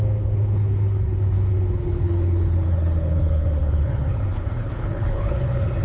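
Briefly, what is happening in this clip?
A vehicle's engine running.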